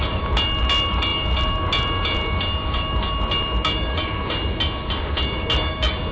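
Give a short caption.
Coal train hopper cars rolling past close by: a heavy, continuous rumble with frequent sharp wheel clicks and steady high ringing tones over it.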